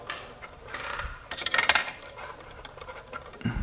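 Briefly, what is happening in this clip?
Thin ABS plastic figure parts clicking and rattling against each other as an accessory piece is handled and pushed onto the figure. The clicks are scattered.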